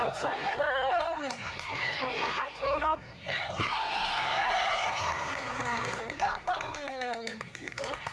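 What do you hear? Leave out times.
Children cheering and shouting together after a goal: many high voices overlapping.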